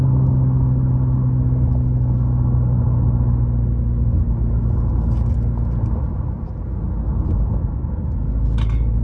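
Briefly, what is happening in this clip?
Car engine and road noise heard from inside the cabin while driving: a steady low hum whose pitch drops and comes back a few times as the speed changes along the winding road.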